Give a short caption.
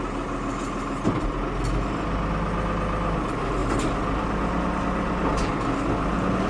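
Ford 550 backhoe's diesel engine running steadily while its loader bucket tears into a corrugated-metal and wood roof.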